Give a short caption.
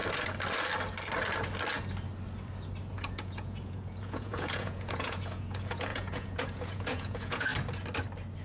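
Scattered metal clanks, knocks and clicks from hand tools and parts on a Jeep Wrangler YJ rear axle as it is fitted.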